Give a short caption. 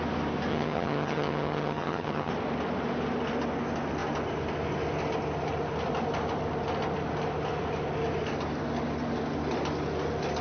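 The AGCO Sisu six-cylinder diesel engine of a 2009 Gleaner A66 combine running steadily, heard up close.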